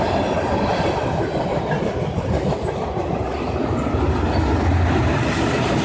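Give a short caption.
Freight cars of a passing freight train, covered hoppers and tank cars, with their steel wheels rolling on the rails in a steady loud rumble.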